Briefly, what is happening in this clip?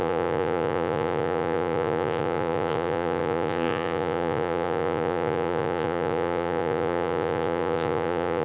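A steady, even hum with several pitches in it, and faint scattered ticks and rustles as burnt electrical tape is picked off a wiring harness with a small tool.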